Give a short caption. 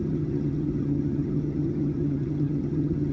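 Cabin noise of a Boeing 737-800 in flight, heard from a window seat: the CFM56-7B engines and the airflow over the fuselage make a steady, low, even noise.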